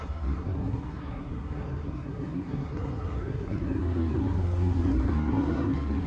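A car engine running close by, growing louder about three and a half seconds in and easing off near the end.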